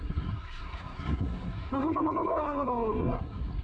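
Wind and boat-water noise on the microphone, then about two seconds in a long wordless vocal cry from a person, rising and then falling in pitch over about a second and a half.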